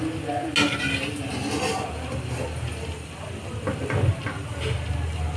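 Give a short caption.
Mathri frying in hot oil on a low flame, with a steady sizzle, while a metal spoon scrapes and clicks against the pan, lifting the pieces out.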